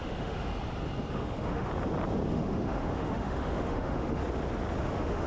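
Heavy, steady wind noise on the microphone of a camera riding on a moving scooter, with a low rumble of road and engine underneath.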